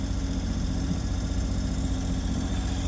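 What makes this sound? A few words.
boat engine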